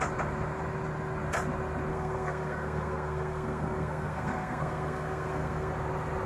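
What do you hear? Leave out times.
Heavy diesel engine running steadily at a constant speed, a steady hum, with scattered clanks and knocks.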